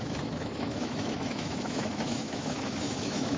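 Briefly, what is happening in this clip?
Small live-steam locomotive hissing steam as its train of cars rolls along the track.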